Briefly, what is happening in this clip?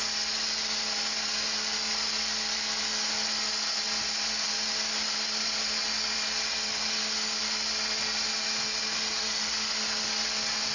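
Handheld electric milk frother running steadily, its coiled wire whisk spinning in a stainless steel bowl of melted shea butter mixture that is being whipped to thicken into lotion.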